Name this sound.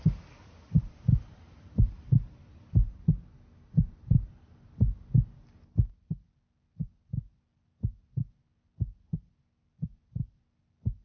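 heartbeat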